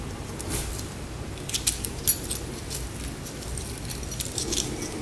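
Thin metal lamination strips of a small torn-apart transformer clinking and jingling faintly against each other as they are handled in the hands, in scattered light clicks with a cluster around two seconds in.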